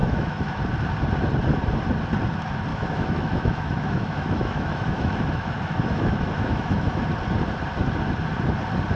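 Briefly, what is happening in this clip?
Steady wind rushing over a bicycle-mounted camera's microphone at about 26 to 30 mph, with tyre noise on asphalt underneath.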